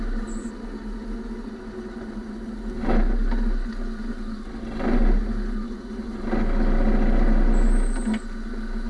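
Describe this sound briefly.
Car driving, heard from a microphone inside the front wheel well.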